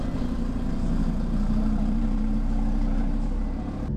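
Audi RS3's built turbocharged five-cylinder engine running as the car drives along at a fairly steady engine speed, with road and wind noise. The sound changes abruptly near the end.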